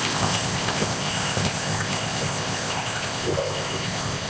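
Steady rush of a small, shallow stream flowing over its bed, with a steady low hum underneath.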